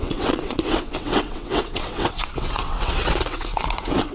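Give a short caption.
Crumbly purple ice being bitten and chewed, with dense crunching and crackling that goes on without a break.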